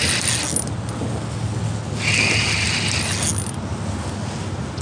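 Fishing reel working as a hooked bass pulls: a mechanical whirring that comes in two stretches of about a second each, one at the start and one around the middle.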